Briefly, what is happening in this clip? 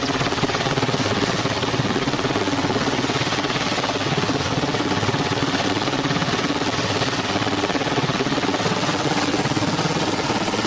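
Large helicopter flying low overhead: a loud, steady rotor beat with engine drone that does not let up.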